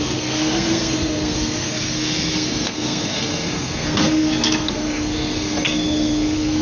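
Battery-powered capacitor-discharge pin welder firing cup-head insulation pins through fiberglass insulation into sheet metal: four sharp snaps a second or so apart, the loudest a little past three and a half seconds in, over a steady hum.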